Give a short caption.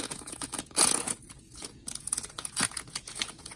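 Foil wrapper of a trading-card pack crinkling and tearing as it is ripped open by hand, with the cards rustling as they are slid out.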